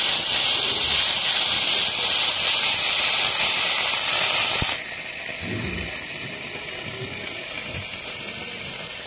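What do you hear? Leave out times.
Chopped yardlong beans dropped into hot oil in a metal wok over a wood fire, setting off a loud frying sizzle.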